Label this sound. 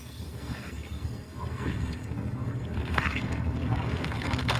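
river water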